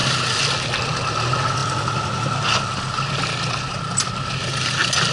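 Suzuki 9.9 hp outboard motor running steadily at low throttle on an inflatable PVC boat: an even hum with a thin steady tone over it.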